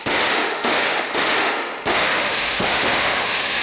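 Fireworks going off: four sharp bangs in quick succession in the first two seconds, each followed by a fading rush of noise. The last one runs on, loud, for about two more seconds.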